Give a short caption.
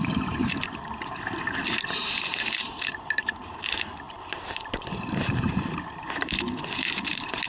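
Handling noise from a camera in an underwater housing: scattered clicks and scraping, with two longer stretches of hiss.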